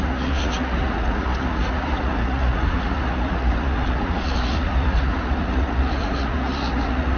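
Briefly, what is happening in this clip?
City street ambience: a steady rumble of traffic with a constant low hum, with indistinct voices of passing pedestrians.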